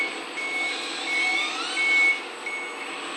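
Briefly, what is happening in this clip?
Sound module of a 1/14 hydraulic RC articulated dump truck playing a simulated diesel engine running.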